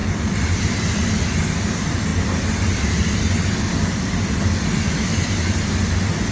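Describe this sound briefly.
Air spray gun hissing as clearcoat is sprayed, over the steady hum of the spray booth's fans.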